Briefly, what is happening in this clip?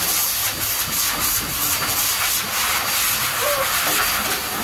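High-velocity pet blower dryer blowing a steady loud rush of air through its hose nozzle onto a wet dog's coat, the hiss wavering as the nozzle is moved over the fur.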